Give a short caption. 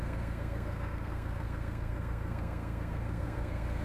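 Off-road SUV's engine running steadily at low revs, its pitch wavering slightly.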